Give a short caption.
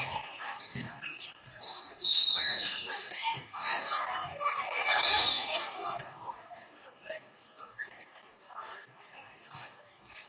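Basketball bouncing on a hardwood gym floor, about ten uneven thuds, amid shouts and voices echoing in the gymnasium.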